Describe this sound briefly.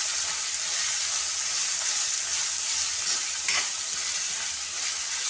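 Sliced shallots, green chillies and curry leaves sizzling steadily in hot oil in a black kadai, sautéing until browned, with a metal spoon stirring and scraping the pan now and then.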